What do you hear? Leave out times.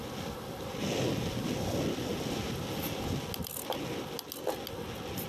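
Wind buffeting the microphone of a small camera mounted on moving bicycle handlebars, over a steady rumble from the road.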